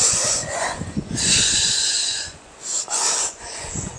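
Heavy, forceful breathing from exertion during ab exercises (weighted sit-ups and ab-wheel rollouts): three long hissing breaths, the middle one the longest.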